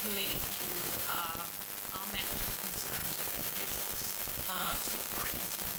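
Speech heard only in broken fragments under a dense, steady crackle and hiss: the conference recording is badly degraded by clicking noise.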